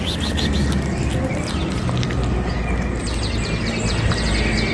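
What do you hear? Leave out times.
A tabby kitten chewing raw fish.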